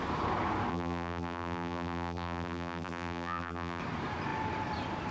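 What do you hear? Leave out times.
Outdoor city air under a gathering thunderstorm.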